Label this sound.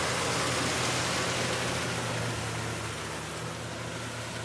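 tractor engine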